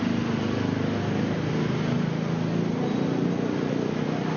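City street ambience: a steady rumble of passing motor traffic with people's voices mixed in.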